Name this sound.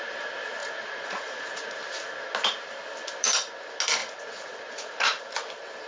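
wood pieces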